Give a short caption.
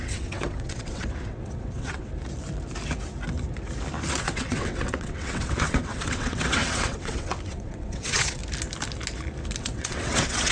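Packing an order by hand: plastic packaging and a bubble mailer crinkling and rustling in irregular bursts, with a couple of sharp clicks.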